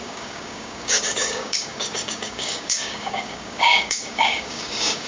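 Four sharp clicks, evenly spaced a little over a second apart, with short breathy hissing sounds between them and a voice beginning to hum or speak near the end.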